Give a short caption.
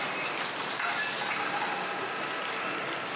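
Pneumatic crate-stacking machine at work.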